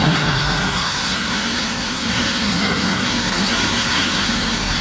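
Stainless steel powder-and-liquid mixing tank running, its motor and agitator giving a steady whirring noise with a faint hum.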